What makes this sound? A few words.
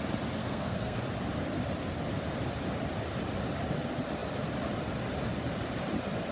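waterfall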